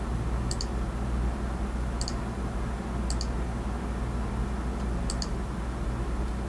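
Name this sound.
computer mouse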